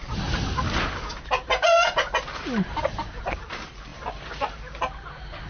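Chickens clucking quietly, with one short, louder pitched call about one and a half seconds in.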